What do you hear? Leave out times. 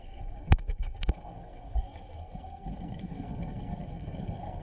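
Scuba diver breathing underwater through a regulator: a low bubbling of exhaled air.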